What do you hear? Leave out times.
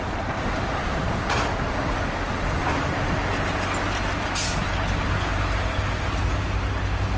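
Heavy diesel construction machinery running.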